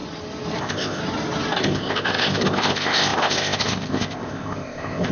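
Snail-shaped ride car rumbling and rattling along its track, with scattered clicks and knocks from the running gear.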